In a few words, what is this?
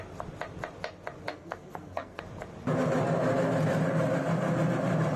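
vegetable slicer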